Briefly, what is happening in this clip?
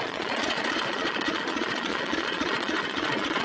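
Ruston & Hornsby AP 6 hp single-cylinder stationary engine running steadily, with a fast, even clatter from its valve gear and firing.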